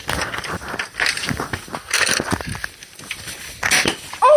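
Scattered knocks and clicks of people moving and handling things in a dark room, about one every second, then a brief high-pitched tone near the end, the loudest sound.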